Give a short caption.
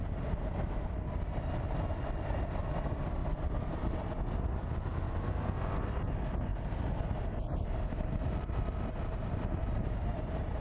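Steady wind buffeting on a bike-mounted camera's microphone at road speed, with the 2016 Yamaha FZ-07's parallel-twin engine running underneath.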